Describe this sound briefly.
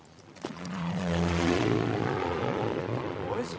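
Piston-engine propeller aircraft flying low overhead with a steady engine drone.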